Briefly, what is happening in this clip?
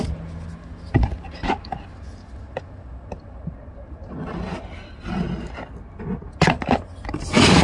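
A soft clay slab being cut and scraped around a template with a hand tool on a glass board, in short irregular strokes with a few sharp clicks in between.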